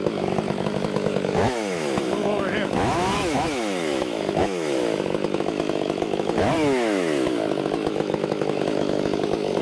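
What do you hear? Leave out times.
Large STIHL chainsaw cutting into a downed red oak log, its engine revving up and dropping back over and over as the chain bites and eases in the cut.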